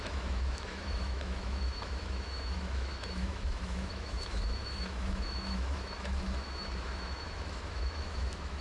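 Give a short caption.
Wind rumbling steadily over a GoPro action camera's microphone with its wind reduction switched off, during a bicycle ride.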